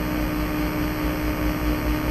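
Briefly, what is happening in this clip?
Steady electrical hum with a faint hiss behind it, with no distinct action sounds.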